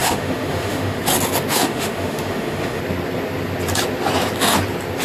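Pro-Tech Mordax button-lock knife blade cutting packing tape and cardboard on a shipping mailer: several short scraping rasps at uneven intervals.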